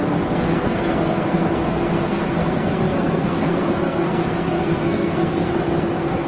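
Steady engine drone: an even, unchanging noise with a low hum and a higher steady tone above it.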